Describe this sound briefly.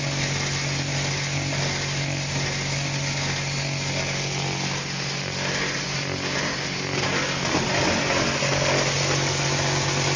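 IPR-500 industrial shredder running under load, shredding woven polypropylene big bags into strips: a loud, steady machine hum under a continuous rough noise of material being cut.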